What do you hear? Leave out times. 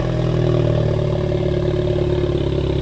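2019 Ford Mustang EcoBoost's turbocharged 2.3-litre four-cylinder running at low revs as the car reverses slowly.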